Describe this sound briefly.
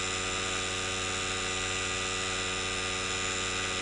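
Paramotor engine and propeller running steadily in flight, one unbroken engine note with no change in speed.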